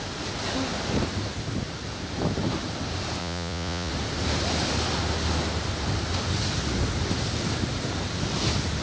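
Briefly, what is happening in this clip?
Speed boat on a river: water rushing and splashing, with wind buffeting the microphone.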